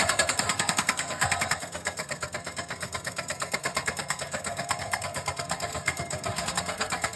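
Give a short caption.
Hydraulic breaker on a Bobcat compact track loader hammering rock in a rapid, continuous stream of blows over the loader's running diesel engine.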